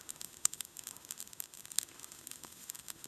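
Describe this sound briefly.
Newly lit campfire kindling of dry pine needles and small sticks crackling, with irregular sharp pops.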